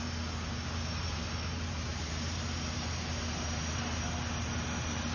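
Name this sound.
jet engine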